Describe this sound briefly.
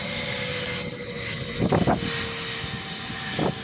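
Learjet 45's twin Honeywell TFE731 turbofan engines running at taxi power, a steady roar with a thin whine, as the jet rolls away.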